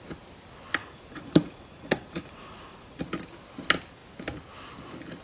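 A steel lock pick working the pins of a brass pin-tumbler lock under tension, with irregular light metallic clicks and ticks as the pins are lifted and set, the loudest about a second in.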